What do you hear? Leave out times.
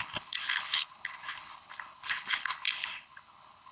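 Kittens play-fighting on a fabric sofa cushion.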